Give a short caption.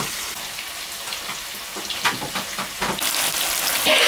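Tofu frying in oil in a wok.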